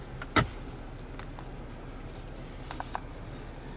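Center console armrest lid shutting with one sharp knock about half a second in, followed by a few faint clicks, over a steady low background noise in the car cabin.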